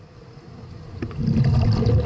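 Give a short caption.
Scuba regulator breathing picked up underwater.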